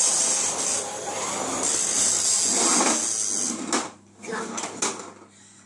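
Toy cars with plastic wheels rolling over a laminate floor, a steady rolling rattle, followed a little past halfway by a few sharp knocks of the toys against the floor.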